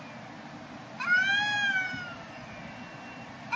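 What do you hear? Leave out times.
Domestic cat yowling in a standoff with another cat.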